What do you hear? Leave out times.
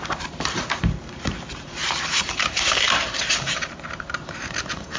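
Pages of a hardcover graphic novel being flipped and turned by hand: short swishes of paper rustling.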